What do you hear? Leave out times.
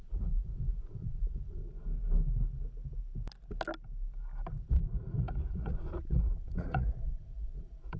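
Underwater sound of a free diver swimming and handling a speared dusky grouper: low rumbling water movement against the microphone.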